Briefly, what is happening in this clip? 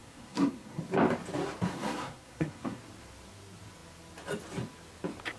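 Irregular wooden knocks and clatter as thin pine ribs are handled and fitted into a slotted stringer on a plywood board.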